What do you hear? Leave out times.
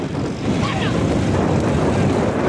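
Motorcycle and scooter engines running in a pack with wind noise on the microphone, and people shouting over them.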